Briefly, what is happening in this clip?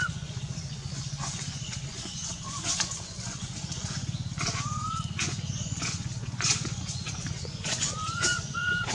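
Crackling and rustling of dry leaf litter, many small sharp clicks, with about half a dozen short rising chirps scattered through it and a steady low hum beneath.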